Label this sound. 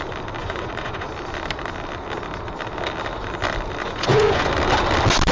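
car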